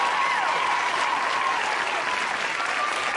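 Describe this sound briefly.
Large crowd applauding and cheering.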